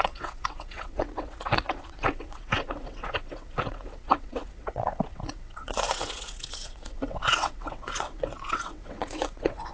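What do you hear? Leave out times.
A person biting and chewing crisp, crunchy food, steady irregular crunches.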